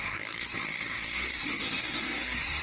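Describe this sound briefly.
Dirt bike engine heard from an onboard camera, revving up and down again and again as the throttle opens and closes on a motocross track.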